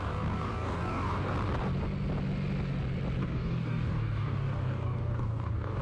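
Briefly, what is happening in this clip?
Motorcycle engine running close-up while riding on a dirt road, its pitch rising and falling with throttle and gear changes over a steady rumble of road and wind noise.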